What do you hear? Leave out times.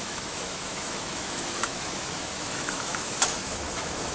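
Escalator running with a steady mechanical hum and noise, broken by a few sharp clicks.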